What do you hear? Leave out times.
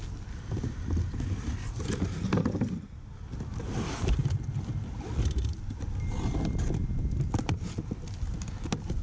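Heavy breathing close to the microphone, over crinkling plastic wrap, paper and cardboard being handled as parts are unwrapped, with scattered clicks and rattles of small metal parts.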